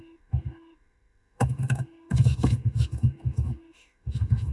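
Computer keyboard being typed on. There are a couple of single keystrokes at the start, then fast runs of key clicks from about one and a half seconds in, a short pause, and another run near the end.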